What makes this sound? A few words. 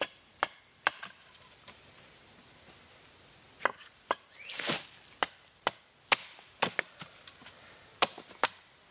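axe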